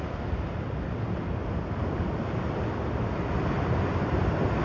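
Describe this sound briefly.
Ocean surf breaking and washing up a sand beach: a continuous rush of water that swells louder a couple of times as waves come in.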